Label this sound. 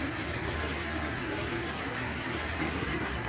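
floodwater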